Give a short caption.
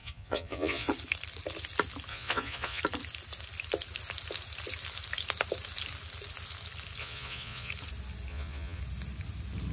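Hot oil frying in a nonstick kadai: scattered pops and clicks while fried paneer cubes are spooned out.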